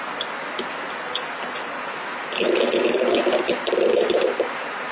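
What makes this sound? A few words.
carving knife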